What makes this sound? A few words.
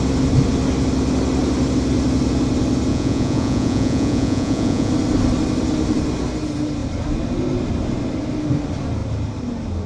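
bus engine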